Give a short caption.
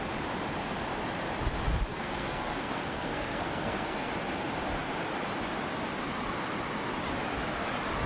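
Mediterranean surf breaking and washing up a sandy beach, a steady rushing wash of waves.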